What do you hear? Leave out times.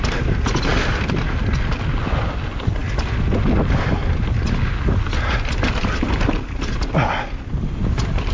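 Wind buffeting the microphone of a camera on a fast mountain-bike descent, with tyres rolling over dirt and rock and the bike knocking and rattling over bumps.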